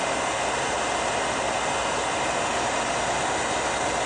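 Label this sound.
heat tool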